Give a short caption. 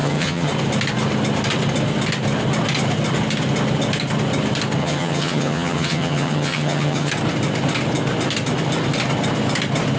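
24 HP old black horizontal single-cylinder diesel engine running steadily, its heavy flywheels turning and a flat belt driving a flour mill.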